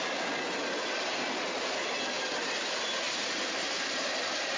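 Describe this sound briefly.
Union Pacific manifest freight train's covered hoppers and tank cars rolling past close by: a steady clatter of steel wheels over the rails.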